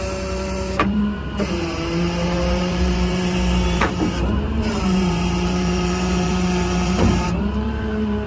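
Service truck's 6.7 Cummins diesel and its hydraulic system running with a steady hum. The pitch drops and rises again several times, and there are a few sharp clicks.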